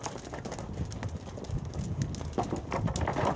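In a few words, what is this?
reindeer hooves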